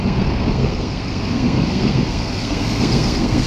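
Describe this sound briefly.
Tokaido Shinkansen train moving past close by along the platform: a steady rumble of wheels and running gear with rushing air.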